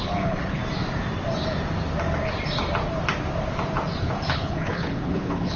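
Fulvous-breasted woodpecker pecking at a wooden post: sharp, irregular taps, a dozen or so, starting about two seconds in. Repeated short bird chirps run throughout over a steady low rumble.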